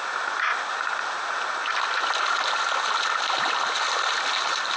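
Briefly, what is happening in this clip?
Hooked trout splashing and thrashing at the water's surface while being played in, a run of small splashes and sharp clicks over a faint steady hiss.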